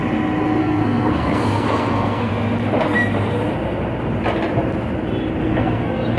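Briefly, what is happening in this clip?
Backhoe loader's diesel engine running steadily.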